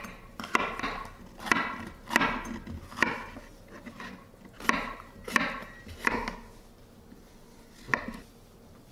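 RIGSTYLE 8-inch chef knife slicing bell peppers on a wooden cutting board: a slow run of sharp knocks of the blade on the board, about one every half second to a second. The knocks stop about two-thirds of the way through, with one more near the end.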